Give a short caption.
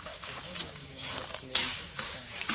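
Steady high-pitched drone of insects, with a few faint clicks and taps scattered through.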